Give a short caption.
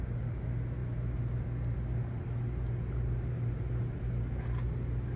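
Steady low hum of shop background noise.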